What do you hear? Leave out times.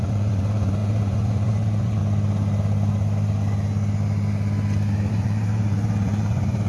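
Komatsu hydraulic excavator's diesel engine running with a steady low drone while the machine digs.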